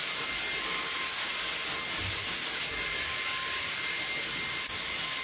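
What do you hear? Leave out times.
YOKEKON cordless stick vacuum's brushless motor switching on and spinning up to a steady high whine with rushing air.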